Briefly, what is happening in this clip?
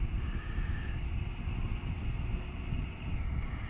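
A train coming along the track: a low rumble that grows steadily louder.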